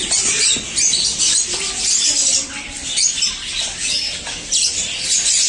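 A flock of small birds chirping and squawking, with many short high calls overlapping in quick, irregular succession.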